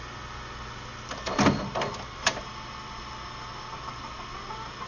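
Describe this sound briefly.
VCR-style tape playback effect: a few sharp mechanical clicks and clunks over steady tape hiss and a low hum.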